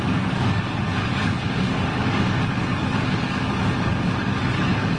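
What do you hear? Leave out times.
John Deere 9560STS combine running under load as it harvests corn and unloads grain, together with the tractor pulling the grain cart alongside. The result is a steady mechanical drone with several held tones that stays even throughout.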